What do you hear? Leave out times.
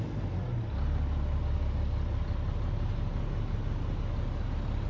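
Truck engine idling steadily, with three short loud bursts of noise about half-way through.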